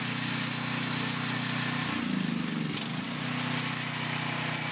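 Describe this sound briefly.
Briggs & Stratton 11 hp OHV engine of a portable generator running steadily on propane through a tri-fuel conversion kit.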